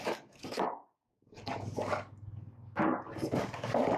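Cardboard ration box being torn open by hand: packing tape ripping and cardboard flaps scraping and pulling apart in several short bursts, with a brief break about a second in.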